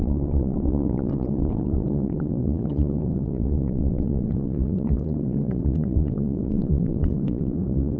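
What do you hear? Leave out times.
Ambient sound-design soundtrack: a steady, low rumbling noise with scattered faint clicks and pops.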